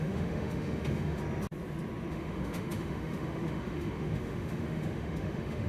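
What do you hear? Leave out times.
TTC streetcar running along the line, heard from on board: a steady low rumble of wheels and running gear with scattered clicks and knocks.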